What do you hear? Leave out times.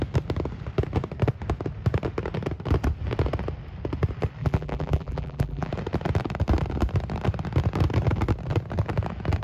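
Fireworks finale: aerial shells bursting in rapid, continuous succession, with deep booms overlapping without a break.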